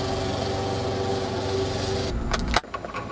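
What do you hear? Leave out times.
A small engine or motor runs steadily.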